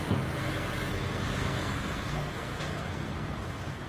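Road traffic: motor vehicle engines running, a steady low hum over a wide hiss.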